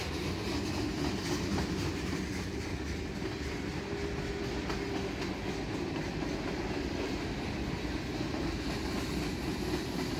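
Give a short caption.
Freight cars of Norfolk Southern train 31T rolling past at speed: a steady, loud rumble of steel wheels on rail with fast clicking.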